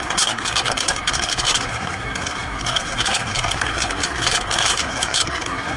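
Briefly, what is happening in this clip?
Road noise inside a moving car, full of irregular clattering and rattling.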